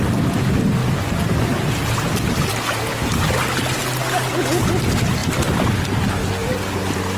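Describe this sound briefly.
Shallow floodwater running and splashing around wading feet, with wind buffeting the microphone.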